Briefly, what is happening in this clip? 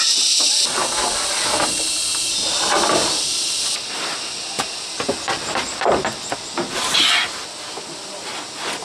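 Scattered sharp clicks and knocks over a steady high hiss.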